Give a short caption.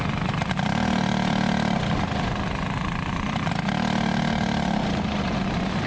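A small winged sprint car's engine heard from onboard while racing on a dirt oval. It runs hard.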